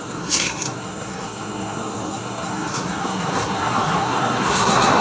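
Motorbike approaching along the road, its engine and tyre noise growing steadily louder, with two brief scratchy noises near the start.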